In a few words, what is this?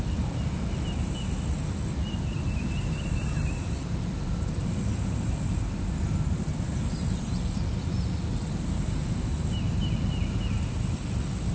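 insects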